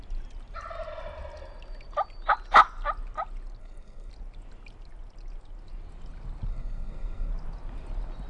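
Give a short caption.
Hen turkey yelps made on a mouth diaphragm call, two runs of about six or seven sharp notes, and a wild turkey gobbler gobbling in between.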